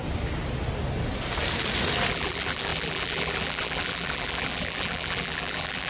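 Ground-level splash-pad fountain: water jets spraying up and splashing back onto the paving in a steady rushing hiss, which grows louder about one and a half seconds in.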